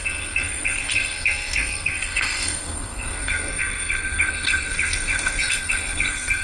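A bird calling in an even series of short repeated notes, roughly three a second, with a brief pause a little past two seconds in. A few faint clicks now and then.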